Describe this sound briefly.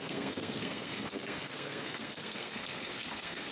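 Steady rain falling, an even hiss with a few sharper ticks of single drops.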